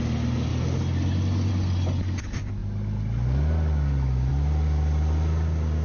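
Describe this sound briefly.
A 4x4's engine revving up and falling back again and again, several times over.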